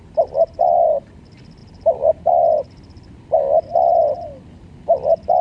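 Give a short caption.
Spotted dove cooing over and over, short coo notes in groups of two or three.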